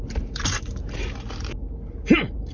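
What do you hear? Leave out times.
Potato chips crunching as a person bites and chews them, several crisp crunches in a row.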